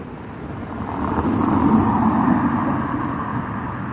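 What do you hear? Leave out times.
A road vehicle passing by.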